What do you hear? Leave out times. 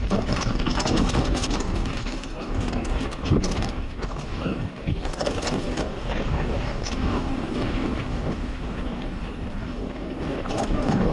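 Mountain bike riding fast down a dirt berm trail.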